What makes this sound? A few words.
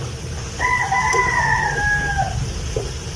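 rooster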